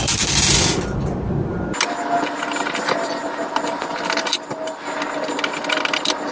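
Small screwdriver driving the tiny screws into the plastic lid of a LevelMate Pro: faint scattered clicks and ticks of the bit and screws, with one sharper click about four and a half seconds in. A short rattling clatter of the parts being handled comes in the first second.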